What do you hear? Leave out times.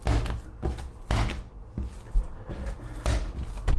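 Hands kneading a wet, 75%-hydration pizza dough on a worktop.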